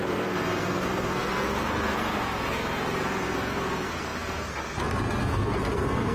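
Side-by-side UTV engine running steadily as the vehicle pulls away through a shallow creek crossing. About four and a half seconds in it cuts to the louder engine and rattling knocks heard from inside the UTV's cab as it drives a dirt trail.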